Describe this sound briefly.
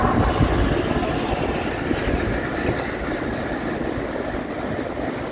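Surf washing in and breaking around a fishing boat's hull in the shallows, with wind rumbling on the microphone.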